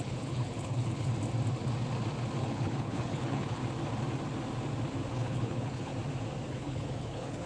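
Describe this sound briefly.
Automatic car wash air dryer blowers running steadily, heard from inside the car as they blow water off the windows.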